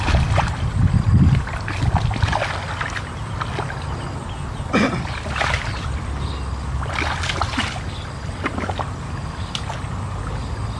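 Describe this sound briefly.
Irregular splashing and sloshing of shallow muddy water as people wade and grope through the mud with their hands for fish.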